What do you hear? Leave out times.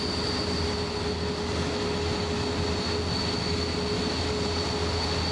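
Passenger train coach running on rails, heard from inside.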